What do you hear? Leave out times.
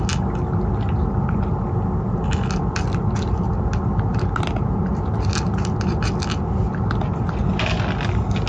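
A domestic cat eating from a small bowl, chewing and crunching its food in irregular clusters of short clicks over a steady low hum.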